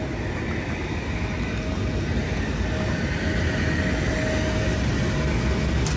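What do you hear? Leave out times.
Steady airport ramp machinery noise: a continuous hum with a constant whine, growing slightly louder, as from aircraft ground equipment or an auxiliary power unit running nearby.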